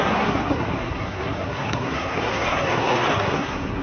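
Wind blowing on the microphone and small bay waves washing against a rocky shoreline, a steady rushing noise that swells twice.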